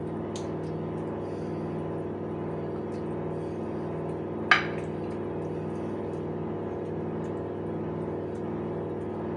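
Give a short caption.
Steady low hum.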